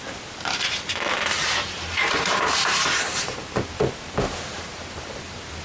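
A page of a hardcover book being turned by hand: paper rustling and sliding for about four seconds, with sharp crackles of the sheet, then a few crisp ticks as it settles.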